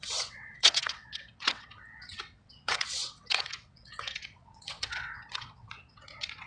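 Footsteps crunching on the loose stone ballast of a railway track, an uneven series of gravelly steps about one to two a second.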